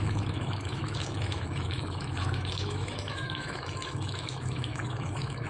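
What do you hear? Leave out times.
Chicken afritada simmering in a pan of tomato sauce: a steady bubbling hiss.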